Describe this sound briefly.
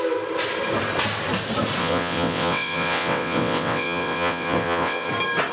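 JS class 2-8-2 steam locomotive No. 8419 blowing its multi-tone chime whistle in long blasts.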